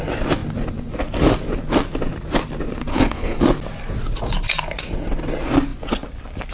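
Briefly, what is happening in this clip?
Ice being bitten and chewed close to the microphone: shaved and refrozen ice crunching between the teeth in many quick, irregular crunches.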